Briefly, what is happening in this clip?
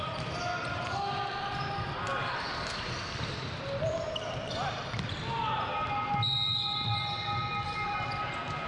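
Basketball game sounds in a large gym: a ball bouncing on the hardwood court with repeated short thuds, over a steady background of players' and onlookers' voices calling out.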